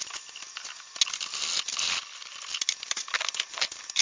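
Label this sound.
angle grinder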